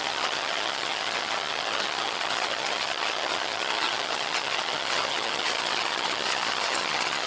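Steady rain falling on the plastic sheeting of a polytunnel, heard from inside as an even hiss with a few faint single drop ticks.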